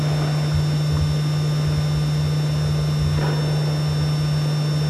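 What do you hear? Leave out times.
Steady low electrical hum under an even hiss, with two thin high steady whines above it and a few faint brief rustles. No sound from the animals can be made out.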